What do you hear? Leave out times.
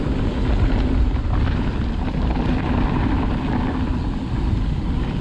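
Mountain bike rolling fast down a dirt trail: steady tyre noise with constant rattling and clattering of the bike over bumps, and a low rumble from wind on the microphone.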